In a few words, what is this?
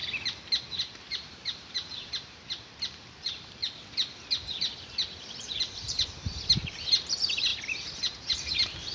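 bird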